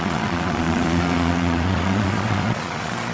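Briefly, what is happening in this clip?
Idling emergency-vehicle engines.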